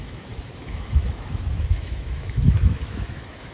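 Low, uneven rumble of wind buffeting the microphone, swelling a little about a third of the way in and again near the end.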